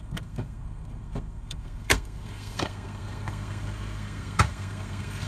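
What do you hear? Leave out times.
1994 Ford Thunderbird's 4.6-litre V8 idling steadily.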